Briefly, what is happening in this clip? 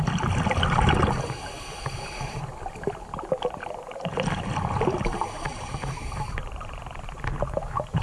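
Scuba regulator breathing heard underwater.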